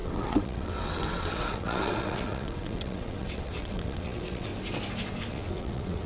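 A person breathing close to the microphone, with a few faint clicks.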